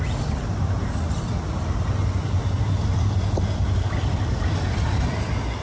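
Axial Capra RC rock crawler with a Hobbywing Fusion 1800kv brushless motor, driving over rocks: a steady low motor and drivetrain hum, with one short tick about three and a half seconds in.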